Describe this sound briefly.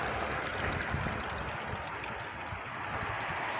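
Steady rushing hiss of water in a flooded rice paddy, like trickling water or light rain on the water and leaves, with a few faint ticks.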